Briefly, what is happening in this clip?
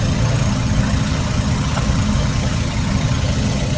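An engine idling steadily, a low even hum that goes on without change, with a few faint ticks over it.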